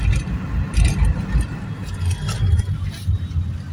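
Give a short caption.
Car driving.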